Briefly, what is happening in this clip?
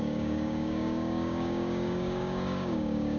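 1969 Camaro SS's 454 big-block V8 accelerating, heard from inside the cabin.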